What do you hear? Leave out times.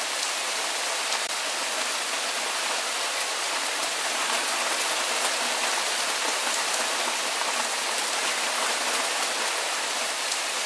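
Steady rain falling, an even hiss of many small drops with no change in strength.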